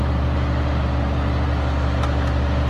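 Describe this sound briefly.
Valtra T202 tractor's six-cylinder diesel engine running steadily as it pulls a seven-furrow reversible plough.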